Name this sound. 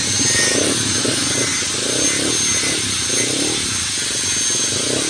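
power tool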